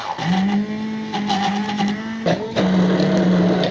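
Electric stick blender running in pulses, its motor hum stopping and spinning back up at the start and again at the end, with a brief falter in the middle. It is chopping fresh coriander, mint, green chillies and onion with a little water in a plastic jug.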